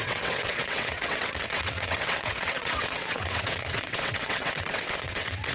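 Consumer fireworks crackling and popping continuously in a dense rattle of sharp cracks, with a short whistle that rises and falls in pitch near the start.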